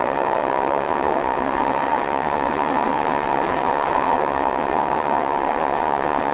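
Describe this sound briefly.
Train running along the line: steady wheel and running noise from the front of the train.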